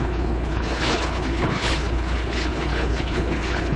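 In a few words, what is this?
power tool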